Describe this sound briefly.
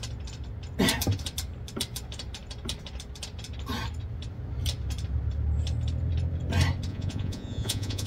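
Steel dip station creaking and clunking under a man's weight as he does dips.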